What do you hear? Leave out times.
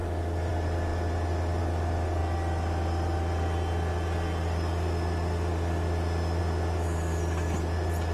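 Yanmar compact tractor's diesel engine running steadily at a constant pitch while its backhoe digs and levels dirt.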